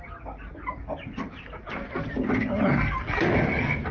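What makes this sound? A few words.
chicken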